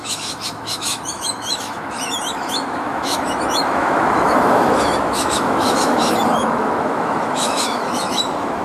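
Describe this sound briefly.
Rainbow lorikeets feeding, giving many short, shrill chattering calls, one after another.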